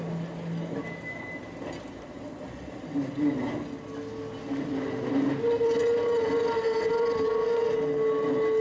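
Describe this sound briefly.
1949 type N two-axle tram (a KSW wartime-standard car) passing close by.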